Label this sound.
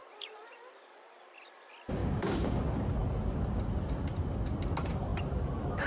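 motorcycle engine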